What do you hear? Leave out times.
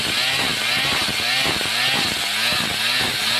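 Stihl chainsaw running hard while its chain cuts grooves into a wooden plank.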